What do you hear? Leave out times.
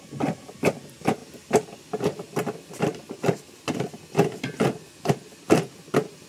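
A wooden stick plunged up and down in a white plastic jar of milky liquid, hand-churning it.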